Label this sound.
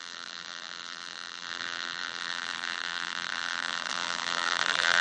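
motorcycle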